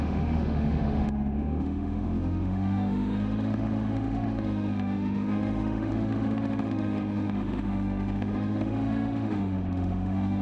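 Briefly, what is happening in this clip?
Side-by-side off-road vehicle's engine running as it is driven along the trail.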